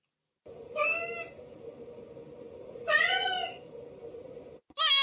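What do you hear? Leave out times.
Domestic cats meowing: a few short meows.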